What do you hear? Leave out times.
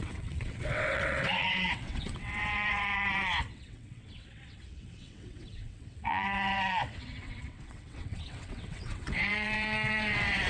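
Suffolk and Dorset sheep bleating again and again.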